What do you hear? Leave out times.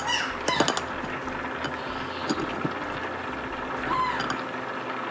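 Kitchen knife slicing through a block of cheese and tapping on the cutting board, irregular clicks and taps that come in little runs, over a steady mechanical hum.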